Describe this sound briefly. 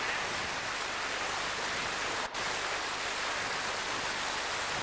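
Steady rushing noise of wind and water, with wind buffeting the microphone.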